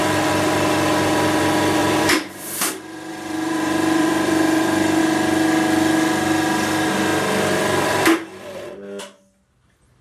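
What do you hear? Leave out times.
A 100-ton hydraulic press's pump motor running steadily with a machine hum, crushing a steel gas cylinder.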